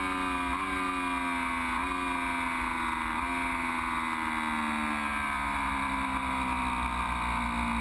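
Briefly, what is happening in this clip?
Ducati Panigale V4's V4 engine on track.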